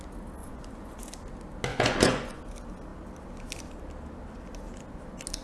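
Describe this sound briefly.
Hands handling small hardware while picking out a tiny NVMe mounting screw from the motherboard's supplied screws: scattered light clicks and small rattles.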